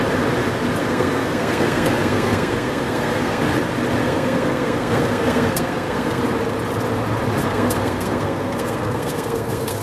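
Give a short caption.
Rimac Nevera electric hypercar accelerating flat out in reverse from a standstill.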